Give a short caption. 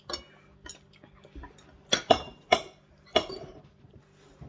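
Metal cutlery clinking and scraping on a ceramic dinner plate in short, irregular clicks during a meal, over a faint steady hum.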